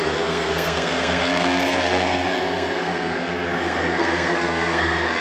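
Four speedway motorcycles racing round the track together, their 500 cc single-cylinder methanol engines running hard at high revs in a steady, overlapping drone.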